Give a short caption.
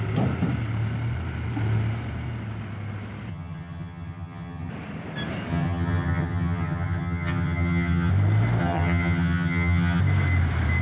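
Dump truck's diesel engine running.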